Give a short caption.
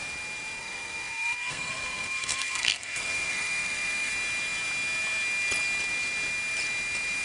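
Air hissing steadily out of a tire being let down.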